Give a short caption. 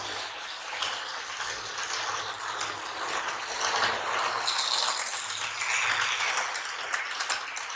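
HO-scale model train of LHB coaches pulled by a WAP-7 electric locomotive model running on the layout track, its wheels clicking and rattling over the rails.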